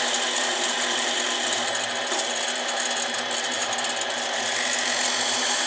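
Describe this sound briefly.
Harbor Freight mini lathe running at a steady speed with a constant motor whine, while a part spinning in its chuck is polished with abrasive held against it by hand.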